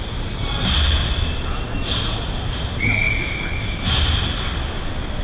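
Ice hockey rink ambience: several short scrapes of skate blades on the ice, with a brief steady high tone about two and a half seconds in.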